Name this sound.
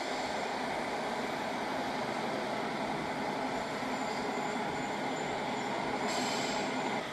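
truck engine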